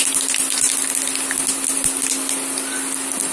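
Whole spices (mustard seeds, fennel, cumin, bay leaves) sizzling in hot oil in a pan, with irregular sharp pops and crackles as the mustard seeds splutter. This is the tempering stage, before the onions go in.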